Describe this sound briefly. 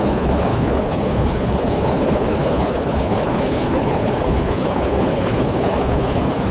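Steady rush of a fast-flowing river, an even, unbroken noise of water that is deepest in the low range and never lets up.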